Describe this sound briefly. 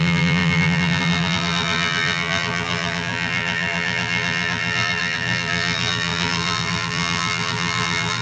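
Komatsu 3D84 three-cylinder diesel engine of a PC-20 mini excavator running steadily, heard up close in the open engine bay.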